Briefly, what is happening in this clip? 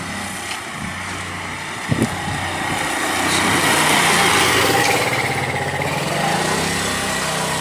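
Motor scooter passing.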